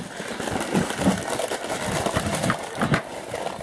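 Handling noise: irregular knocks, bumps and taps of hands moving the camera and the small plastic toys, with a couple of sharper clicks near the end.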